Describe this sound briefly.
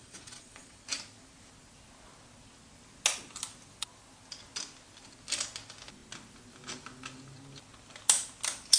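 Small 3D-printed plastic parts and hand tools being handled: scattered light clicks and taps.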